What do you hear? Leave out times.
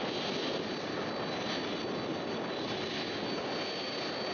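Jet airliner engines running close by: a loud, steady rush with a high whine held throughout.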